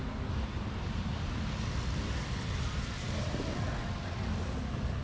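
Steady low rumble of wind buffeting a handheld camera's microphone outdoors, with faint voices in the background around the middle.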